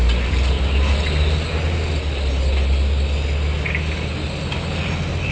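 A steady low rumble with the faint, high whine of 1/10-scale electric RC Formula 1 cars lapping the track.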